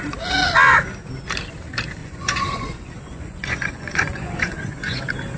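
Two short animal calls in the first second, then scattered light clicks and taps as a small toy tractor is picked up and turned over in the hands.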